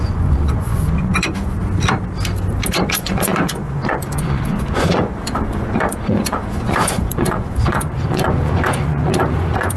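Irregular metallic clicks and clanks, roughly one or two a second, from work on a car-hauling trailer's hardware, over a low hum that comes and goes.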